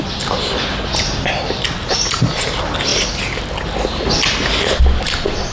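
Close-miked wet chewing and lip-smacking over a mouthful of biryani, with short sticky clicks as rice and meat are squeezed together by hand. A low thump comes about four and a half seconds in.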